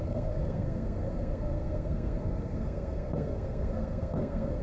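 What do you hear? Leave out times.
Fireworks shells bursting, heard through an outdoor webcam microphone over a steady low rumble.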